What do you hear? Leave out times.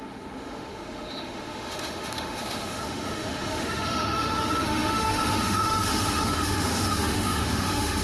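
A diesel train passes.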